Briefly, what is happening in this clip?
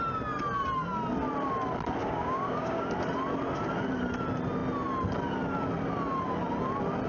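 Police car siren wailing, its pitch sliding up and down over and over.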